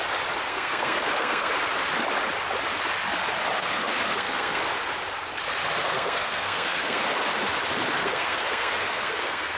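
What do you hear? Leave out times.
Ocean surf washing in.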